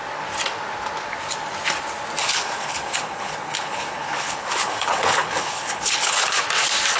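Pages of a thick paperback transistor data book being handled and flipped: scattered paper flicks and rustles, getting busier with rapid page riffling in the second half.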